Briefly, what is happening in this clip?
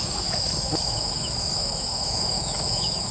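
Steady high-pitched insect chorus.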